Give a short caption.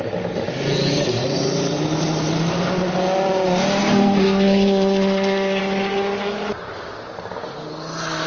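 Audi 80 quattro rally car driven hard on gravel, heard in a run of separate passes: the engine revs rise and fall again and again through gear changes. The sound jumps abruptly between passes.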